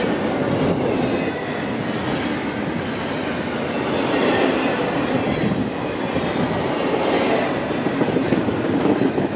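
A double-stack intermodal container train's well cars rolling past close by: a steady rumble of wheels on rail with clattering wheels and couplings.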